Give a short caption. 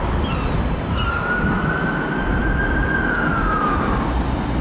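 Wind rumbling on the microphone.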